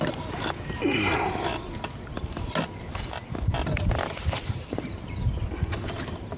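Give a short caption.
Scattered light clicks and knocks from a landing net and fishing tackle being handled while a hooked bream is landed.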